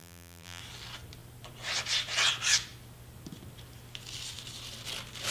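Crepe streamer paper rustling and rubbing against foam board as it is handled and pressed down, loudest about one and a half to two and a half seconds in, with a softer stretch of rustling near the end.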